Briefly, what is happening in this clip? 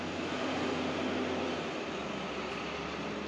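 Street traffic noise, a steady hiss of passing vehicles.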